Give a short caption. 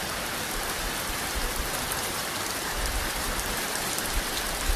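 Steady rain falling on a surface, an even hiss with scattered low rumbles.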